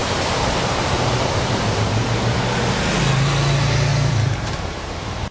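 Street traffic at a city intersection: a steady rush of cars, with one vehicle's engine hum growing louder a little past the middle and fading again. The sound cuts off suddenly near the end.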